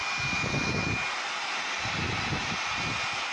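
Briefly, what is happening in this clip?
Oster hair dryer running, a steady rush of air with a thin high whine, blowing over a circuit board to dry off the cleaning solvent. The air stream comes in uneven low gusts as it is swept about.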